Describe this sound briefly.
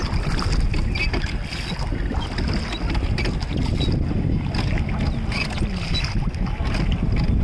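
Wooden rowboat being rowed on a lake: oar blades dipping and splashing in the water, over a steady wind rumble on the microphone.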